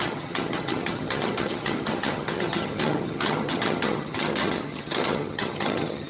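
Rain falling on a zinc roof: a dense, steady patter of many drops striking metal and standing water. A dull low thump sounds near the end.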